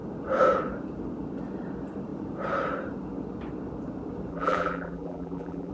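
A woman's sharp effort exhales, three of them about two seconds apart, one with each lift of a kneeling oblique side-bend exercise.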